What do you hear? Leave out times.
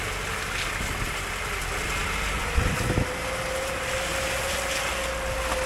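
Lada Niva VAZ-21213's four-cylinder petrol engine pulling the car slowly along a snowy forest track, heard from a camera mounted on the outside of the body.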